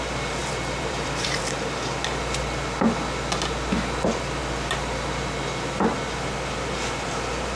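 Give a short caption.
A steady hum with a scattered handful of sharp knocks and clinks.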